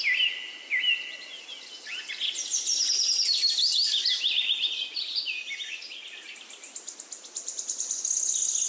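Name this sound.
birds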